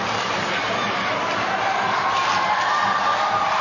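Steady crowd noise of spectators in an ice arena: an even murmur of many voices with no single sound standing out.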